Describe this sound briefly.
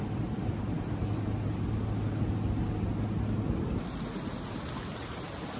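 Motorboat running at speed: a steady engine hum under heavy wind and water rush.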